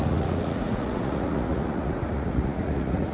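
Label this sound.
ocean waves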